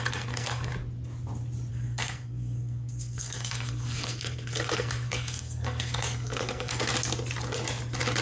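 Paper wrapper of a butter stick crinkling and being peeled back in irregular crackles as the butter is pushed into a stainless steel mixing bowl.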